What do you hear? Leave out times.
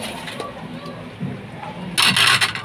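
Fried chicken wings tipped from a bowl into a metal wok of sauce, with soft knocks as they land.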